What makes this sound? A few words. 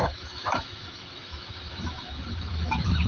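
soldering tools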